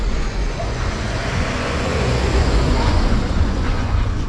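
A van driving past slowly on a narrow street, its engine running with tyre noise, getting louder towards the middle as it comes close.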